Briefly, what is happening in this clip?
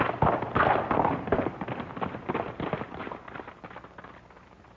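Horses galloping.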